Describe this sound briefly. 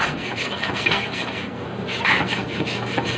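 Hand hacksaw drawn back and forth through a very hard, porous block, a steady rasping scrape that rises with each stroke.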